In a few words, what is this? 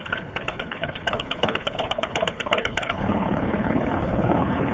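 motorcycle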